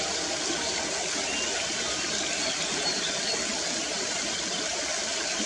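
River water rushing steadily over stones.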